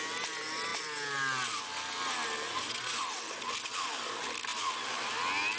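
Electric vegetable juicer running loaded, its motor whine sagging in pitch about half a second in and wavering up and down as vegetables are ground, then climbing back up near the end.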